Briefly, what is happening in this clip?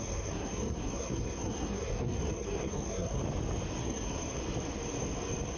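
Madrid Metro train running at speed through a tunnel, heard from aboard.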